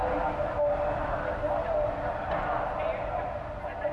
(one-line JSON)
{"title": "24 West Chiltern - Brookes Banner Flapping", "date": "2019-02-11 15:15:00", "description": "Waiting for students to return from a field recording exercise and finding the natural 'flapping' frequency of an advertising banner I'm sat next to in the cafe area. Mono contact mic recording (AKG C411) with SD MixPre6.", "latitude": "51.75", "longitude": "-1.22", "altitude": "98", "timezone": "GMT+1"}